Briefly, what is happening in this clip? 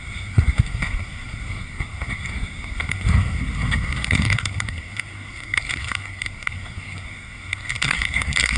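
Small open boat moving through floodwater: water sloshing against the hull and wind buffeting the microphone.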